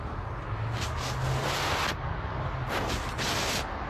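Two long, breathy rushes of air from a man smoking a blunt, about a second in and again near the end: drawing on the blunt and blowing out the smoke. A low steady hum runs underneath.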